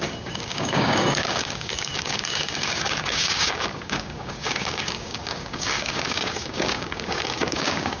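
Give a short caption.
Paper rustling and crinkling as a letter is opened and the folded sheet unfolded.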